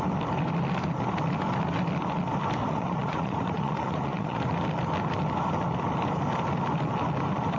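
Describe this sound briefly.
Steady rush of wind over the bike-mounted camera's microphone together with road-bike tyres humming on asphalt during a fast descent, unbroken throughout.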